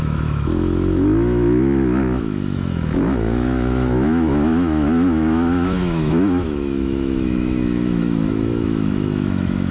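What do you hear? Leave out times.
2021 Honda CRF250R's single-cylinder four-stroke engine through a Yoshimura RS-9T titanium exhaust, heard from the rider's helmet while racing a motocross track. The revs rise and drop back over and over as he accelerates, shifts and rolls off for corners.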